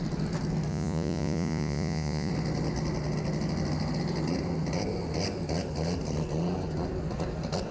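BMW E30's M20 straight-six engine running at low revs while the car rolls slowly, a loud steady drone. A few sharp clicks come in the second half.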